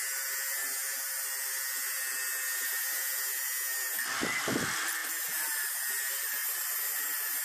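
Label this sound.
angle grinder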